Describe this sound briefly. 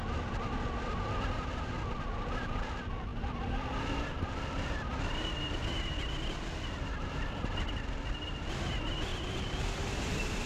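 Car driving along a road, heard from a camera mounted on its roof: a steady rumble of wind and road noise, with an engine hum that slowly rises and falls in pitch.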